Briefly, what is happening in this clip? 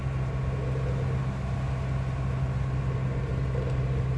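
Diesel engine of a Mercedes-Benz 608 truck, heard from inside the cab, running at a steady pace under way: a constant low drone with no gear changes or revving.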